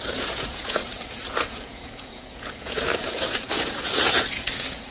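Thin plastic garment packaging bag crinkling and rustling as it is handled and opened, in short irregular bursts, loudest about three and four seconds in.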